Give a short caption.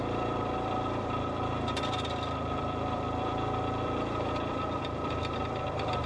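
Off-road vehicle's engine running steadily at low speed while driving a rocky dirt trail, with a few sharp clicks from the ride over rough ground.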